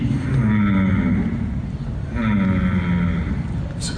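A performer's voice making two long, slowly falling 'hmmm' sounds, a drawn-out musing while sizing up a disguise.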